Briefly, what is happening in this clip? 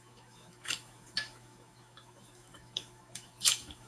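Close-miked eating sounds of corn on the cob: soft, scattered clicks and smacks of biting and chewing.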